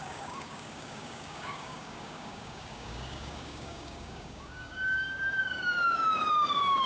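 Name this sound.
siren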